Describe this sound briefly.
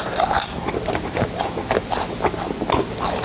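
Close-miked crunching and chewing of cola-flavoured space candy, with many sharp cracks and crunches coming thick and irregular.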